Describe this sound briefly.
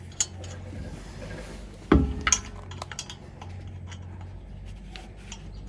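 Scattered metallic clinks and taps of steel lug nuts being handled and threaded by hand onto a car wheel's studs.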